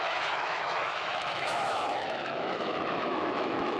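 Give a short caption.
MiG-29 Fulcrum's twin Klimov RD-33 turbofans running at high power as the jet climbs and manoeuvres: a loud, steady jet noise.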